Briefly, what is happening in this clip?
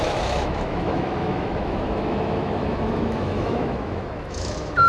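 Caterpillar backhoe loader's diesel engine running steadily.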